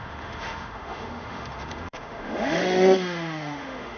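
Low background noise, broken off about two seconds in; then a motocross bike's engine revs up to a loud peak about three seconds in, and its pitch slides down as it eases off.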